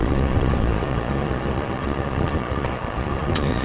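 Steady low rumble of a car's engine and road noise heard from inside the cabin while driving, with a faint click about three and a half seconds in.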